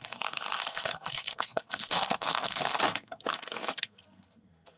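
A baseball card pack's wrapper being torn open and crinkled by hand: dense crackling for about three seconds, then a shorter burst of crinkling about three and a half seconds in.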